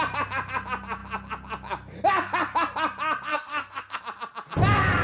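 A man laughing loudly in fast, repeated ha-ha-ha syllables, about seven a second, in two long runs with a short breath between. Near the end a loud, sudden burst of noise cuts in.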